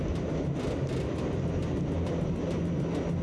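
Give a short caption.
New York City subway train running at speed: a loud, steady rumble with a low hum, broken by frequent sharp clicks of the wheels over rail joints.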